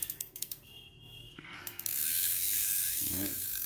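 Small spinning fishing reel being worked by hand: a quick run of ratchet-like clicks, then from about halfway through a steady whir as the handle is cranked and the rotor spins fast.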